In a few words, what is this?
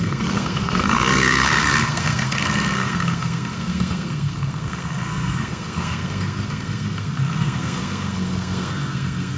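dirt bike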